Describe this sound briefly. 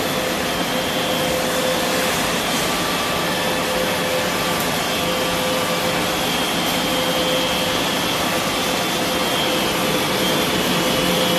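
Staple-making production line machinery running steadily.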